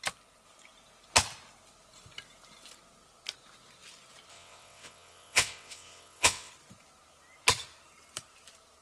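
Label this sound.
axe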